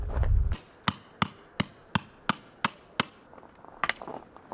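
A hammer striking a tent peg: seven sharp, ringing blows about three a second, after a low rumble in the first moment, with a few softer knocks near the end.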